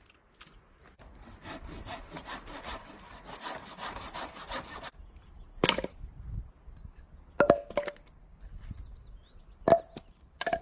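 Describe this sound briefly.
A machete chopping wood.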